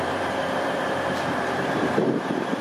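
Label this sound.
diesel train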